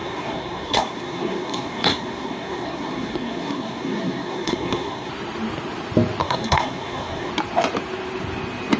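Plastic lunch-box containers and lids clicking and knocking as they are handled and set down: scattered sharp clacks, the loudest about one and a half seconds in, and a quick run of clicks around five and a half to six and a half seconds in.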